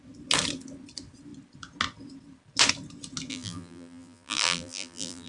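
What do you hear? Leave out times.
Crisp outer shells of soft-centred purple clay grape balls cracking and crumbling as fingers squeeze them.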